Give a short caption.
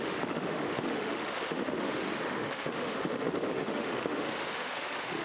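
Fireworks display: a dense, continuous barrage of bangs and crackling from aerial shells going off.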